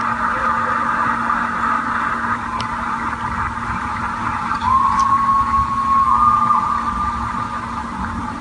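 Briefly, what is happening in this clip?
Arena audience applauding, heard thin and narrow-band through a computer's speaker.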